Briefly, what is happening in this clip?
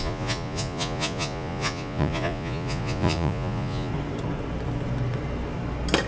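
Hong Kong egg waffle iron clanking as it is swung over and turned on its swivel stand and opened, with a metal skewer knocking against the pan.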